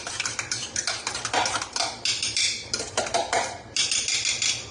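Spoon stirring a thick ricotta, egg and parmesan mix in a stainless steel mixing bowl, scraping and clinking against the metal in quick, irregular strokes.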